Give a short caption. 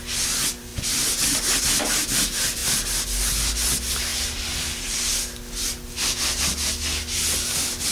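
Cloth rubbing over a frame's raised Textura-paste reptile texture in repeated strokes, wiping the excess wax off the waxed chalk-paint finish.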